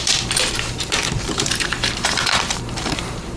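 Small metal frame screws tipped out of a plastic hardware bag onto a cutting mat: a burst of plastic crinkling and metal clinking at the start, then a few separate clicks as the screws are moved about.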